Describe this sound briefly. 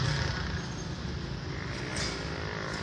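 Street traffic and motorcycle engines running steadily.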